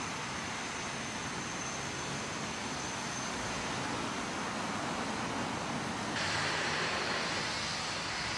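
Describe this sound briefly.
Steady road traffic noise from a nearby street.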